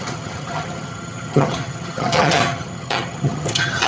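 A few faint, short knocks and clunks of things being handled, spread over the second half, the one about two and a half seconds in a little longer than the others.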